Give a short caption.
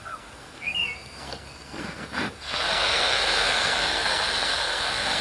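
Songbirds singing in repeated short chirpy phrases.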